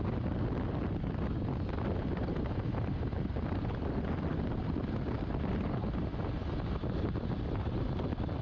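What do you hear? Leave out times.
Steady, loud wind noise rushing over the microphone of a camera on a moving motorcycle, drowning out most of the engine.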